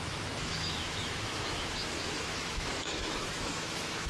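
Steady outdoor background noise with faint bird chirps, and a couple of soft handling bumps near the end.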